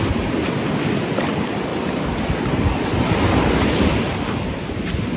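Sea waves washing onto the shore, with a wave surging louder about three and a half seconds in and drawing back. Wind buffets the microphone with a low rumble throughout.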